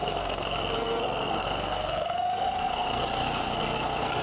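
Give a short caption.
Go-kart engine at racing speed, revving up on the straights and dropping off into the corners.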